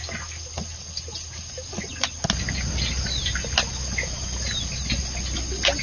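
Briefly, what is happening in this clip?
Insects trilling steadily in a high band, with scattered sharp clicks and knocks.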